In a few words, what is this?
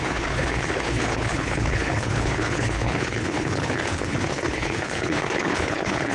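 rain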